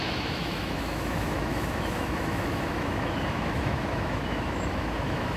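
Diesel engines of parked fire engines running at idle: a steady low rumble.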